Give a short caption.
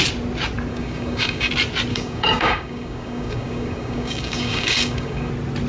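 Kitchen clatter of a knife and dishes as cut onions are moved into the pot: a few scattered knocks.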